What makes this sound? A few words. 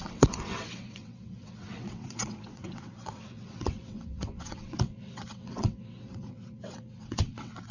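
card pack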